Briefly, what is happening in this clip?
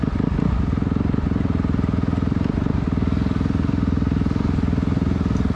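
Dirt bike engine idling steadily.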